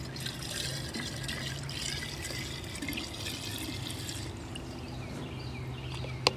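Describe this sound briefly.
Fuel pouring from a metal can's spout through a plastic funnel into a chainsaw's fuel tank, a faint trickle that comes in two stretches.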